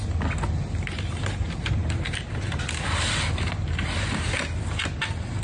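Hands unboxing a smart watch: a cardboard box and its plastic tray and wrapping handled, with scattered clicks and rustles over a steady low hum.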